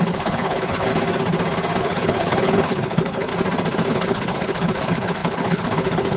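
CNY E900 computerized embroidery machine stitching, a dense steady mechanical clatter of the needle and hoop drive. Near the end it stops abruptly and gives a short high beep, an alert that the owner calls the sign of something gone slack.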